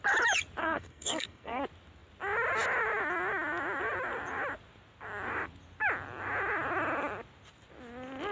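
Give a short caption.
Litter of newborn puppies whimpering and squealing.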